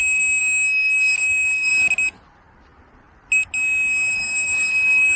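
Handheld metal-detecting pinpointer probe sounding a steady high-pitched alarm tone: two long tones of about two seconds each, each led by a short blip, as it picks up a metal target in the dug hole.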